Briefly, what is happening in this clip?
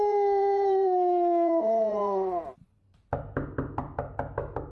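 A string of sounds played for a dog.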